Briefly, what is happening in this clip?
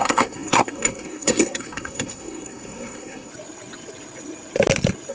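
Plastic clicks and knocks as a plastic tub is tipped and shaken over plastic cups while topping is poured in.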